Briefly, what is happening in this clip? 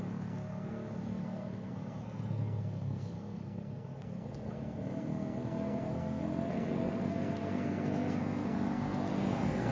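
Motor traffic on the road, cars and motorcycles, with engines that swell as they pass and fade away.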